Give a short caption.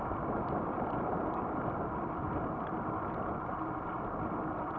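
Bicycle riding along an asphalt road, heard from the bike: steady tyre and wind noise.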